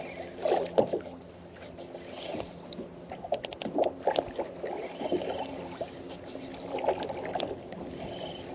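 Water slapping and lapping against a small skiff's hull, with irregular knocks and clicks from a spinning rod and reel being worked during a retrieve.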